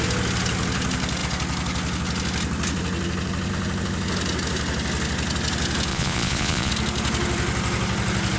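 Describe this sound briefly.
Engine of a homemade mini-tractor converted from a Zubr walk-behind tractor, running steadily at low revs as the tractor drives slowly.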